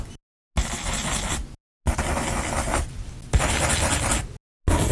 Sound effects > Objects / House appliances
Pencil scribbles/draws/writes/strokes fast for a short amount of time.